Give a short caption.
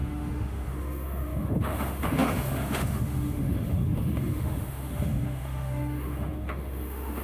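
Tracked excavator's diesel engine running under load with a whine that comes and goes as the hydraulics work the arm and bucket. Short knocks and thuds of soil and the bucket tipping into a site dumper's skip and digging.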